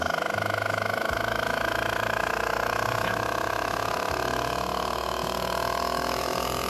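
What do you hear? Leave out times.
Opened R600 DC fridge compressor running with its shell cut away.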